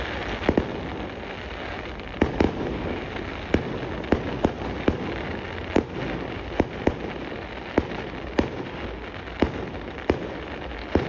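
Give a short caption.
Fireworks display.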